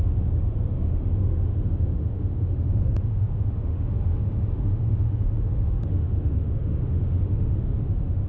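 Steady low rumble of a car driving at highway speed, heard from inside the cabin: tyre and engine noise on the road.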